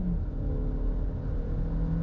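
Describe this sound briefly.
Cupra Ateca's 1.5 TSI four-cylinder turbo petrol engine, heard from inside the cabin.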